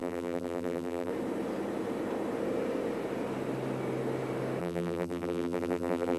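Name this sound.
diesel locomotive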